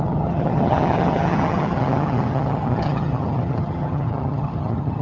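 A van drives past, its tyre and engine noise swelling to a peak about one and a half seconds in and then fading as it moves off, over a steady low rumble.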